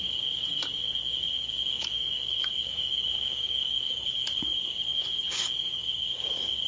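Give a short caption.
Steady, high-pitched chorus of crickets trilling without a break, with light clinks of a spoon and fork on a plate.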